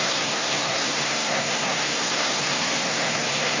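French fries with jalapeno and onion slices deep-frying in peanut oil, a steady sizzle of bubbling oil. The fries are near done, mostly floating as they crisp.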